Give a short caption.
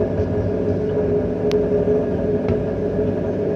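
A steady machine hum with a constant mid-pitched drone, broken by three sharp taps spread through it.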